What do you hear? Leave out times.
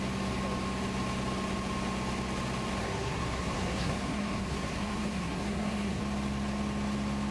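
Cabin drone of a Piper Turbo Arrow's turbocharged piston engine and propeller on final approach, holding a steady pitch.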